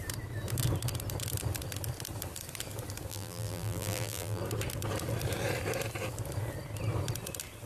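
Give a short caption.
Open wood fire crackling, with frequent irregular sharp pops and snaps over a steady low rumble.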